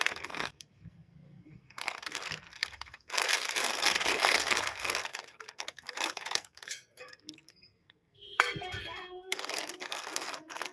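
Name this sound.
snack packet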